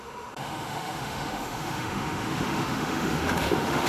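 A 4WD ute's engine running as it crawls slowly up a steep, rutted rocky track, with the crunch of tyres over loose stones and gravel. The sound grows slowly louder as the ute comes closer, with a few sharp knocks near the end.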